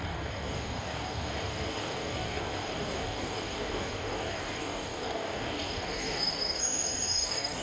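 Northern Class 150 diesel multiple unit rolling slowly along the platform, its diesel engines rumbling under wheel and rail noise. In the last few seconds high-pitched brake squeal sets in as it slows to a stand, and the sound then eases off.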